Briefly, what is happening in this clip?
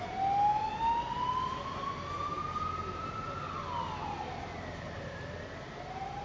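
Emergency vehicle siren on a slow wail. The pitch drops quickly.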